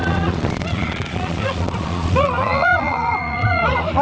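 Riders screaming on a log flume's drop, several long wavering screams coming in about halfway through. Under them runs a steady rush of water and air.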